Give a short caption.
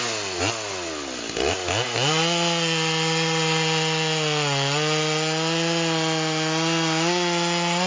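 Muffler-modified Stihl MS290 converted to an MS390 with an aftermarket engine, a two-stroke chainsaw.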